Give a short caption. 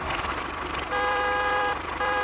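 A tractor-type engine running steadily.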